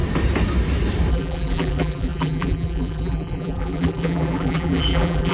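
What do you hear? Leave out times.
Freight train's cars rolling past: a steady rumble of steel wheels on the rails with repeated clicking over rail joints.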